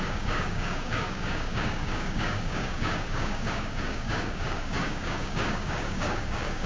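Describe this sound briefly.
C11-class steam locomotive under steam in its shed: a continuous hiss of steam with a fast fluttering pulse over a low rumble.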